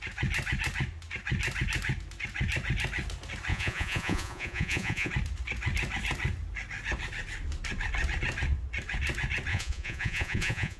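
Electric plush clownfish cat toy's small motor running and flapping its tail on the tabletop: rapid ticking buzz in repeated bursts about a second long, with short pauses between.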